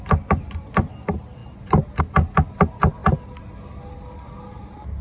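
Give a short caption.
Cleaver chopping garlic and herbs on a thick wooden chopping block.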